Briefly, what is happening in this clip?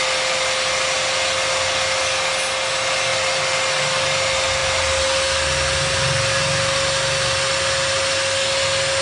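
Angle grinder with a sanding pad running steadily with a constant whine while sanding the steel face of an old Japanese cleaver blade during its restoration.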